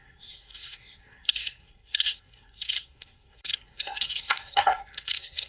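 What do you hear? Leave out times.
A knife cutting through a red onion held in the hand, in quick irregular crisp cuts, with diced pieces clinking as they drop onto a steel plate.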